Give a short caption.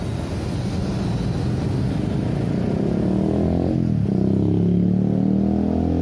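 Busy city road traffic: cars and motor scooters driving past close by, a continuous mix of engines and tyre noise.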